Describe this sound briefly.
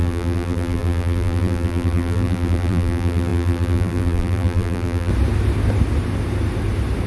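Kitten purring: a steady low rumble.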